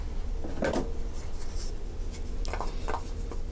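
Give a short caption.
Light handling of a washing machine's agitator coupling and bolt: a few scattered small clicks and knocks with soft rubbing, over a faint steady hum.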